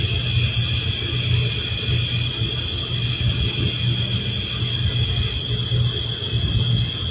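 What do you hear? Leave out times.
Chorus of crickets chirping steadily at several high pitches, faint, with a low steady hum beneath.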